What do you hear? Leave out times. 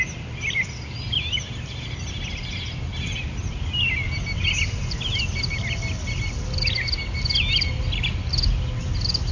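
Songbirds chirping and calling in many short, quick notes over a low steady rumble.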